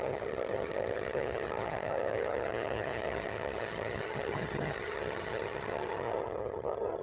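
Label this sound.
model train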